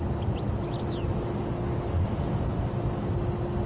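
Road noise heard from inside a moving car's cabin: a steady rumble of tyres and engine with a constant hum. A few faint high chirps come about half a second to a second in.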